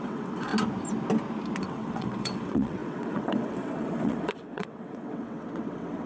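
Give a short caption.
Handling noise of a phone rubbing against clothing.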